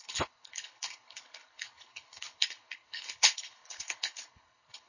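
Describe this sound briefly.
Cardboard and plastic toy packaging being handled and pulled apart: irregular crinkling, rustling and sharp clicks and taps.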